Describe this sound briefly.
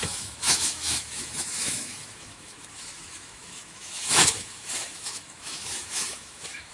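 Heavy black plastic bin bags full of horse manure being handled and shifted in a trailer: crinkling plastic rustles in separate bursts.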